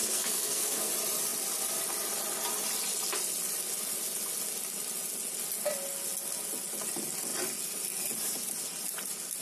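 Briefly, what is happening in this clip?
Fish curry sizzling in a black kadai just after mustard paste and water are poured into the hot oil, the sizzle slowly dying down.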